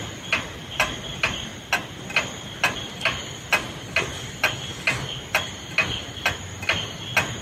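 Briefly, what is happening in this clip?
Scientific brand pendulum wall clock ticking faintly and steadily.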